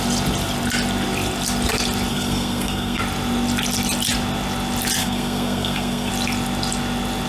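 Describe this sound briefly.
A hand swishing and rubbing basmati rice in a bowl of water to wash it: faint, scattered splashes and drips.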